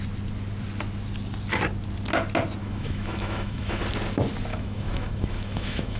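Handling noises as hands ready a medicine syringe beside a kitten on a cloth-covered table: a few short clicks and taps, the sharpest about four and a half seconds in, over a steady low hum.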